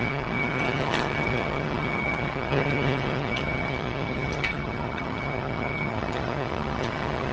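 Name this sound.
traffic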